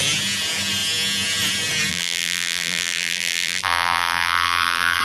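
Electric hair clippers switch on and buzz steadily. Their tone shifts about four seconds in.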